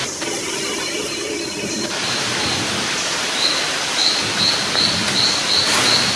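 Tropical rainforest ambience: a steady hiss of the forest, with a short high note repeated about three times a second from about one and a half seconds in, a call from an unseen bird or insect.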